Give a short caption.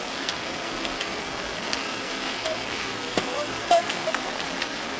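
Whooper swans in a grazing flock giving a few short, brief calls over a steady background hiss.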